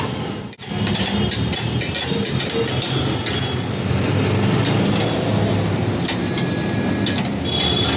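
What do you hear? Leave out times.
Repeated metallic clinks and knocks from a Turkish ice cream vendor's long metal rod striking and scraping the steel tubs and lids as he stirs and works the stretchy ice cream, over a steady low background hum.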